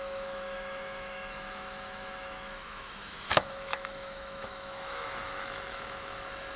Hydraulic log splitter
An 8-ton log splitter splits a log making a large crack followed by some satisfying creaking noises.
Zoom F3, pluggy mics
splinter, machine, wood